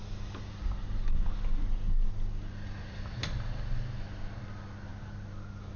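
Low steady hum with rumbling surges in the first couple of seconds, and a single sharp click about three and a half seconds in.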